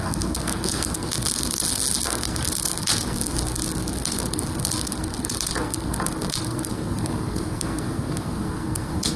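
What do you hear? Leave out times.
Magnesium turnings burning in a block of dry ice.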